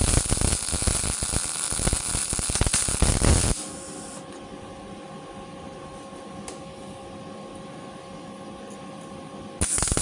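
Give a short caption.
CO2 MIG welding with a Multipro MIG-MAG 250NF G-KR inverter welder fed by an external wire feeder: two runs of arc crackle.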